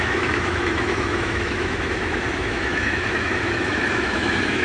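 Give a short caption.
Double-headed freight train of container and tank-container wagons passing.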